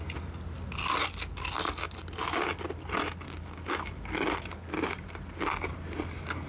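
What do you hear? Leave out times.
Close-miked crunching bites and chewing of crispy fried chicken and fried cassava sticks.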